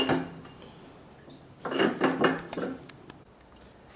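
Steel hammer parts clinking against a steel workbench: a ringing clink at the start, then a short run of lighter clinks about two seconds in.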